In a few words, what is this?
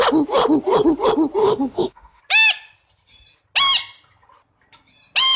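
animal calls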